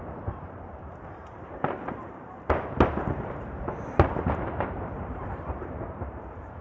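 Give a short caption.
Aerial firework shells bursting: about a dozen sharp bangs at uneven intervals over a continuous rumble.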